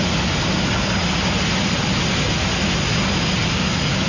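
Jet funny cars' General Electric J85 turbojet engines running steadily at the starting line: a loud, even jet roar with a deep low rumble, not yet launching.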